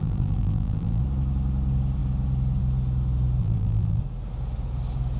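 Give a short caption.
Truck engine heard from inside the cab while driving, with road noise.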